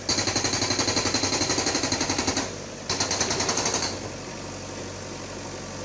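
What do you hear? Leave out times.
JCB backhoe loader's hydraulic breaker hammering concrete in rapid bursts: four runs of fast blows.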